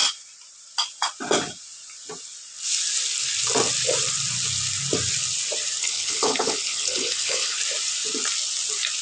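A few knocks of a spoon and bowl against the wok as garlic-ginger paste goes in. Then, about two and a half seconds in, onions frying in hot ghee start a steady sizzle, with the scrapes of a wooden spatula stirring them.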